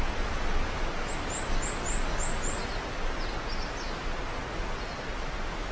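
Outdoor nature ambience: a steady hiss of wind-like noise with small birds chirping, a quick run of high chirps about a second in and a few more calls near the middle.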